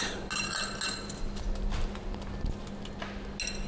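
Metal spoon stirring sliced apples in a ceramic pie dish, with scattered small clinks and scrapes of the spoon against the dish.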